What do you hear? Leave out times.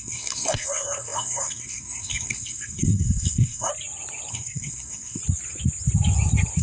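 Steady high-pitched insect drone.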